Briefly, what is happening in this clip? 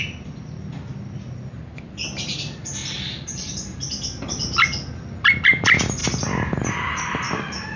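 Male Javan myna singing: loud runs of fast repeated notes.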